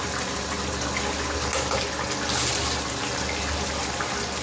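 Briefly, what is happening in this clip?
Chicken curry gravy bubbling and simmering in a pan while it is stirred with a wooden spatula. There are three sharp knocks of the spatula against the pan.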